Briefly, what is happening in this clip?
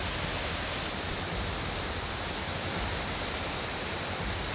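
Fast floodwater rushing and churning in a steady, continuous torrent, like a waterfall.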